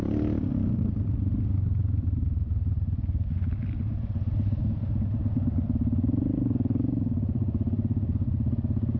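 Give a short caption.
Trail motorcycle engine running as the bike rides a dirt track.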